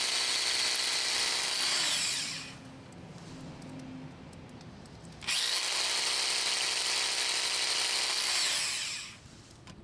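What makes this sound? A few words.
power drill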